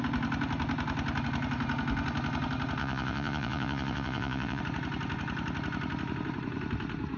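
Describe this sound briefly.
Single-cylinder diesel engine of a Kubota walking tractor running steadily under load with an even, rapid firing beat as it pulls a loaded trailer through muddy paddy stubble.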